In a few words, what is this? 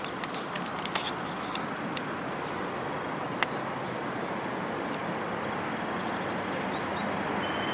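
ambient noise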